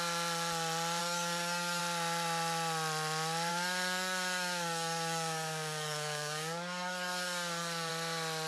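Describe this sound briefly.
Two-stroke gasoline chainsaw at full throttle, cutting through a thick log.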